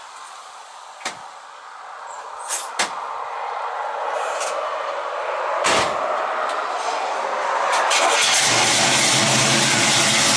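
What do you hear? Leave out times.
A few light clicks and knocks.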